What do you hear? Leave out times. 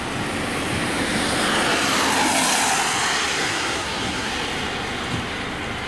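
An SUV passing close by on a wet highway.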